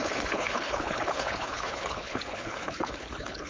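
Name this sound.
frying fish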